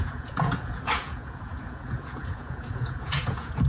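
A few light clicks and clinks of forks against metal serving pans, scattered about a second apart, with a duller knock near the end.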